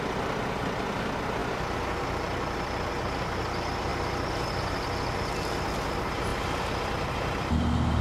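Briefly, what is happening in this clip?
Diesel engines of fire apparatus running steadily, a continuous engine drone.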